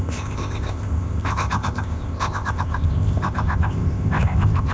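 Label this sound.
gull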